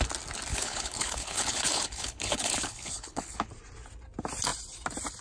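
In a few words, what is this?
plastic bag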